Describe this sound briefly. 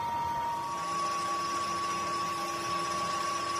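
Metal lathe running, with a steady whine from its drive.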